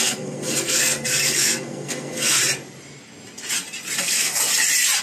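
Steel trowel scraping wet cement mortar across a concrete wall: about five separate scraping strokes, the longest near the end.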